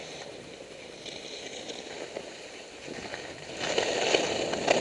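Skis sliding and scraping over snow, a steady hiss with small crackles that gets clearly louder about three and a half seconds in as the edges bite harder.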